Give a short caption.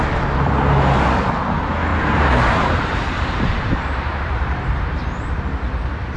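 Street traffic driving past: several vehicles go by one after another over a steady low engine rumble.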